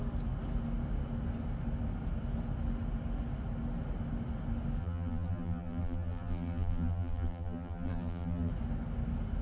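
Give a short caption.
Underfloor Cummins diesel engine of a Class 156 Super Sprinter idling while the unit stands at the platform, heard inside the passenger saloon as a steady low drone with a steady hum.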